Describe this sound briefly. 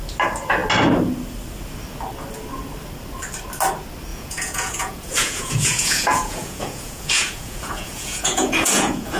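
A ladle knocking and scraping against a pot and small serving bowls as thick milk pudding is spooned out, heard as a scatter of light clinks and knocks.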